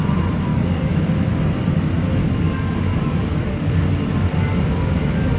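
Steady low rumbling hum inside the cabin of an Airbus A350-1000 airliner, the airflow and machinery noise of the aircraft's systems, with faint snatches of higher tones over it.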